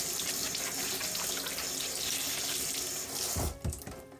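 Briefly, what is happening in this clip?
Kitchen faucet's spray head running onto hands rinsing fruit in the sink.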